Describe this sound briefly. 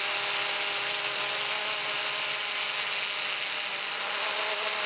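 Steady whine of an XK X380 quadcopter's brushless motors and propellers, heard from its onboard camera over a hiss.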